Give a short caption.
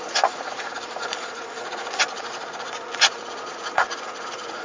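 A household clothes iron rubbed along heat-activated veneer edge banding on a round MDF disc, melting the banding's glue.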